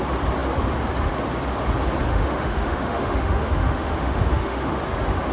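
Steady low rumbling background noise with a faint hiss above it.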